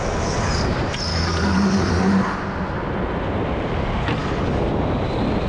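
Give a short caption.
Go-kart driven at speed around an indoor track, heard from the driver's seat: a steady, loud rumble of the kart with noise on the microphone and a faint higher whine that rises and falls.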